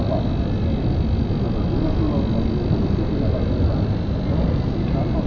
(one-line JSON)
{"title": "Grajska ulica, Maribor, Slovenia - corners for one minute", "date": "2012-08-23 22:55:00", "description": "one minute for this corner: Grajska ulica 1", "latitude": "46.56", "longitude": "15.65", "altitude": "277", "timezone": "Europe/Ljubljana"}